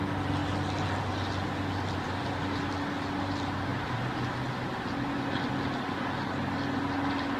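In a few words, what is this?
engine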